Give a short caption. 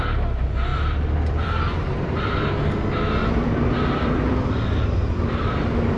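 Semi truck's diesel engine running under throttle while reversing a trailer, its pitch rising and falling.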